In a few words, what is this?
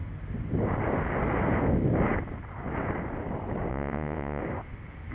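wind noise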